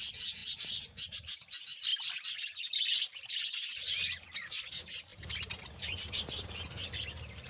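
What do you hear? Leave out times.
Budgerigars chattering: fast runs of high, rapidly repeated chirps.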